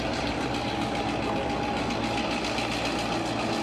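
Victorian Railways T-class diesel-electric locomotive T334 with its engine running steadily as it rolls slowly past at close range.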